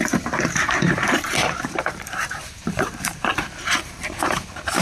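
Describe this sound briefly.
Fingernails scratching and picking at packing tape on a cardboard shipping box, with scattered clicks and rustling. A few louder bursts of tearing come as the tape and cardboard flaps are pulled open.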